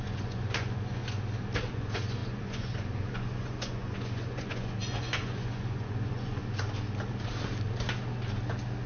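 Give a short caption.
Steady low machine hum, with irregular clicks and scrapes of live crawfish shells and legs moving against a metal tray.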